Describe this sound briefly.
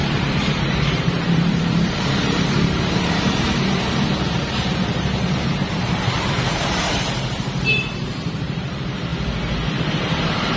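Honda Vario scooter's single-cylinder engine idling steadily, with a constant rush of noise over the microphone.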